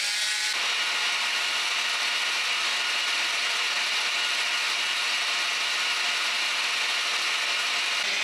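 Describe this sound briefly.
Countertop blender motor puréeing chopped tomatoes.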